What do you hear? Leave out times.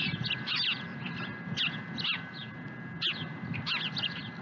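Ospreys calling from the nest.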